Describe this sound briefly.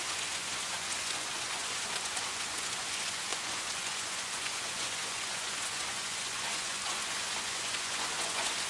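Soft rain ambience.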